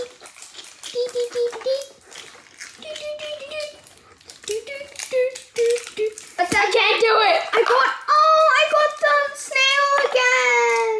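A child humming and vocalising a wordless tune in held notes, louder in the second half and ending on a falling note. Under it, light crinkling and clicking of plastic wrappers and capsules being handled.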